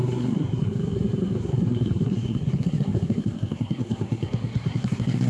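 A small engine running steadily at idle, with a fast pulsing beat that turns uneven from about halfway through.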